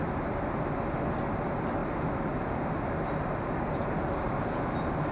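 Steady cabin noise of a Boeing 777-300ER airliner in flight: the even rush of airflow and engines heard from inside the cabin, with a few faint clicks.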